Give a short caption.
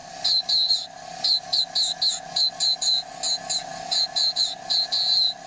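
Power-assisted engraving handpiece driving a graver through a nickel, buzzing with a high whine.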